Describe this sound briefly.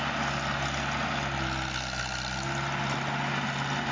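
Crawler excavator's diesel engine running steadily as it digs and swings sand, with a higher tone that comes and goes over the engine as the arm works.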